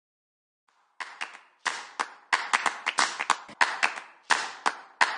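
A quick, irregular run of sharp clap-like hits, starting about a second in and continuing steadily after that.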